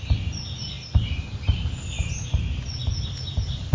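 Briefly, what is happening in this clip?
Small birds chirping and twittering over an irregular run of dull low thumps.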